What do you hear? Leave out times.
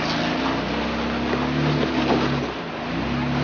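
Jeep engine running, its revs rising and falling several times.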